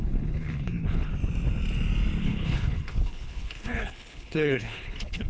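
Four-stroke dirt bike engines running low, near idle, a rough steady rumble; one of them is a Husqvarna FC350's single-cylinder engine. Two short voice sounds come near the end.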